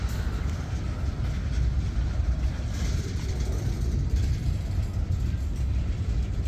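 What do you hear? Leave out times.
Freight train cars rolling past: a steady low rumble of steel wheels on the rails, with a few sharper clanks.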